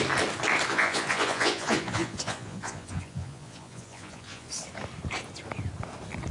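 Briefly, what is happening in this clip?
Handling noise from a handheld microphone being passed from one person to another.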